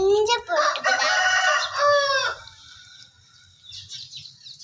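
A rooster crows once, a loud cock-a-doodle-doo lasting about two and a half seconds and ending in a falling note. Faint small-bird chirping follows.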